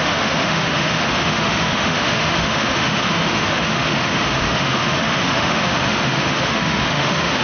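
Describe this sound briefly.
WashTec SoftWash rollover car wash gantry running as it travels over the car, with a steady, loud rushing noise.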